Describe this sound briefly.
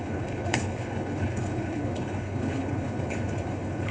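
Eggs being cracked over a ceramic bowl.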